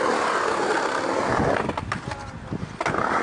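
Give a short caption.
Skateboard wheels rolling and carving on a concrete bowl, a rushing sound that swells and fades, with a few sharp clacks of the board.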